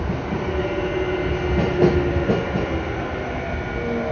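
Minatomirai Railway Y500 series electric train running in a subway tunnel, heard from inside the car: a steady rumble of wheels on rail under the whine of its traction motors, with a few sharp clacks about two seconds in. Near the end the motor whine starts to fall in pitch as the train slows.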